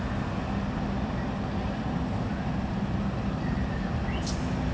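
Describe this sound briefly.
CC 201 diesel-electric locomotive engine running under load as it pulls a passenger train out of a station, a steady low drone with a constant hum, growing gradually louder.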